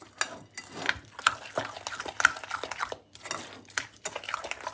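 Wet minced meat with yogurt and ground spices being mixed by hand in a ceramic bowl: irregular sticky squishes and small clicks of fingers against the bowl.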